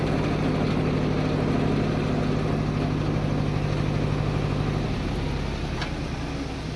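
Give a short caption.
Swaraj 724 XM Orchard tractor's two-cylinder diesel engine running steadily while it powers the hydraulic tipping trolley.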